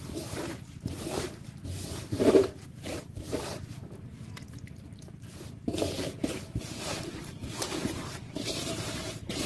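A hand rubbing and stirring dry, crumbly fish bait around a metal basin: an irregular run of scraping, rustling strokes of grain against metal, the loudest about two and a half seconds in.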